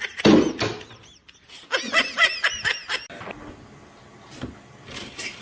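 People laughing: a rapid, high-pitched run of giggles, strongest about two to three seconds in, followed by a few sharp clicks near the end.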